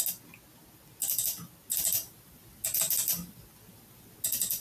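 Clicking on a Chromebook while working in a painting app: short clusters of several quick clicks, with a new cluster about every second.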